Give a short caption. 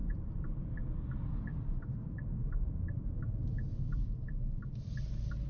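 Cabin sound of a 2022 Hyundai Kona N on the move: a steady low rumble from its 2.0-litre turbocharged four-cylinder and the road.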